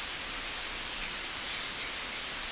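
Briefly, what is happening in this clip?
Several songbirds singing at once: a busy chorus of high chirps, short whistles and fast trills, overlapping without pause, over a faint steady hiss.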